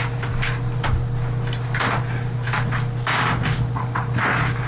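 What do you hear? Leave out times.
Young African grey parrot, five months old, moving about its cage.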